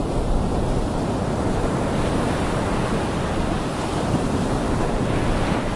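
Ocean surf breaking continuously on a beach: a steady wash of white water that swells slightly as waves break, with a low wind rumble on the microphone underneath.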